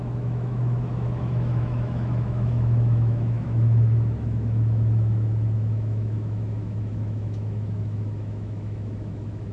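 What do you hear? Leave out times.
A motor vehicle going past.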